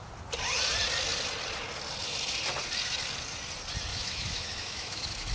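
Electric motor of a toy remote-control car starting about half a second in with a rising whine, then running with a steady high buzz.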